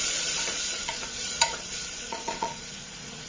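A splash of water sizzling on hot oil and spices in a pressure cooker, loudest at first and then dying down. A spoon stirs through it, with a few sharp clinks against the pot a little past the middle.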